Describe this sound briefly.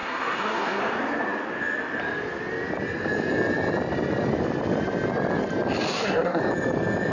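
Electric skateboard motor whining under load while climbing a hill, with its wheels rolling on asphalt.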